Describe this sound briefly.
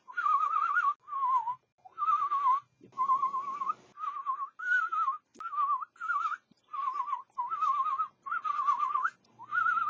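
A man whistling through pursed lips.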